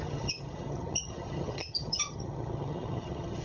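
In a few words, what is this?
lathe chuck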